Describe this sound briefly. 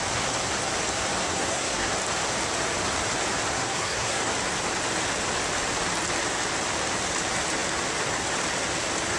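Heavy rain pouring down steadily onto waterlogged turf and standing water, an even hiss with no let-up.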